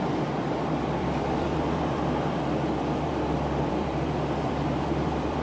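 Cabin noise of a Bombardier Dash 8 turboprop airliner on approach with its landing gear down: the steady drone of its engines and propellers, with a low hum under it.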